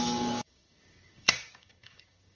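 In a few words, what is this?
table saw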